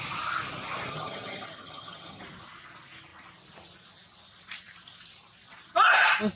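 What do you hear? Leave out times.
Wet sucking and smacking sounds of an infant macaque nursing at its mother's nipple.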